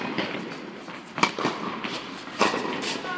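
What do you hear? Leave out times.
Tennis rally.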